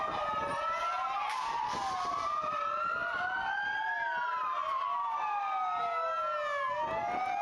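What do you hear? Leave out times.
Several police van sirens wailing at once, each slowly rising and falling in pitch, out of step with one another.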